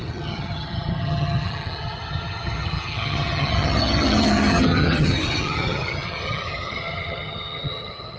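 Radio-controlled P-47 Thunderbolt model plane making a pass, its onboard MrRCSound system playing a simulated warbird engine sound through transducers together with its own propeller noise. The sound swells as the plane comes closest about three and a half to four and a half seconds in, then fades. A single short thump is heard at the loudest point.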